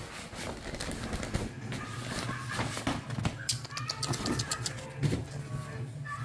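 Domestic cat meowing a few times, with a quick run of sharp ticks near the end.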